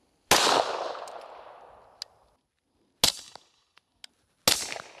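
Three suppressed 9mm pistol shots from an HK VP9 firing 158-grain subsonic rounds through a full-length Silencer Central Banish 46 suppressor. Each is a sharp report, the first followed by a long echo dying away over about two seconds, the next two coming close together near the end.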